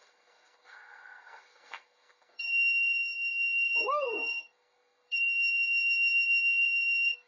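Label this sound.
buzzer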